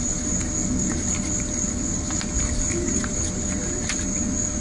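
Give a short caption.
Steady high-pitched insect chirring, like crickets, in the background.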